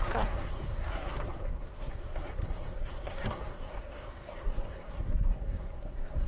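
Water sloshing and splashing around chest waders and boots as a person wades step by step into shallow water, over a low rumble of wind on the microphone.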